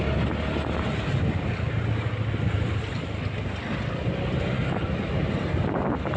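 Motorcycle engine running steadily under wind buffeting the microphone while riding, with a few short knocks from the bike going over a broken, potholed road surface.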